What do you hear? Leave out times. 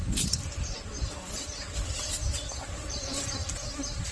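Korean native honeybees (Asian honeybees) buzzing in a steady hum around a wooden box hive where a swarm is being hived, with scattered faint rustles and clicks.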